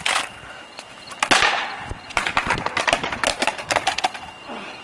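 Skateboard clattering on concrete: one loud wooden smack, then a quick, uneven run of sharp clacks and knocks.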